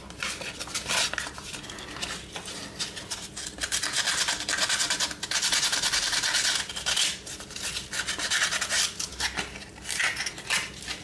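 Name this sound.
sandpaper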